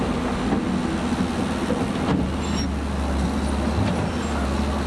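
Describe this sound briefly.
Diesel engine of a Zoomlion ZE210E crawler excavator running steadily under load as it digs mud, a continuous low drone whose level rises and falls a little as the hydraulics work.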